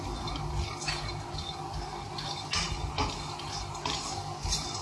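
Chopped nuts (almonds, cashews, pistachios) being stirred as they dry-roast in a pan, giving irregular light clicks and scrapes of the spoon against the pan over a low steady hum.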